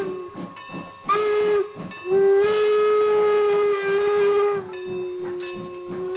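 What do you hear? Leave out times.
Steam whistle of Strasburg Rail Road No. 475, a 4-8-0 steam locomotive, sounding four blasts, long, long, short, long, the pattern of a grade-crossing signal. The last blast sags lower and quieter before it stops, and exhaust chuffs are heard between the blasts.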